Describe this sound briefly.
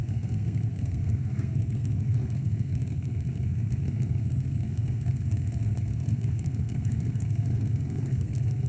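Dirt-track stock cars racing, their engines running loud and steady under throttle as the pack circles the track.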